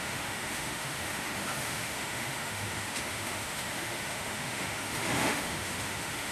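Steady hiss of background noise, with one short, louder swish about five seconds in.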